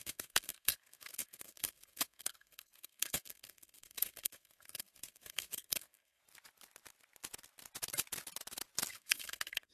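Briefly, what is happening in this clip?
Hand masonry work on a brick surround: a dense, irregular run of short scrapes and clicks as bricks and mortar are handled and worked.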